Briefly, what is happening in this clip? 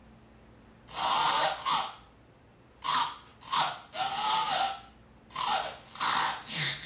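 Circuit-bent Sounds of Nature flashlight toy playing its nature sound samples pitch-bent and glitched.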